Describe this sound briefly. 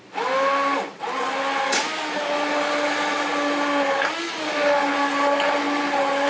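Hand-held stick blender puréeing cooked potato soup in a metal pot. It gives two short pulses.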